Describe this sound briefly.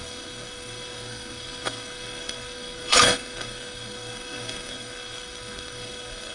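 Steady faint single-pitched hum, with two sharp clicks.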